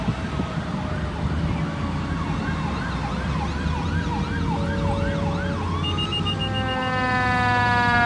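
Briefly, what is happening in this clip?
Fire engine siren sweeping up and down.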